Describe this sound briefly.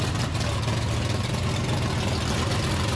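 Drag-racing engine idling with a deep, steady rumble.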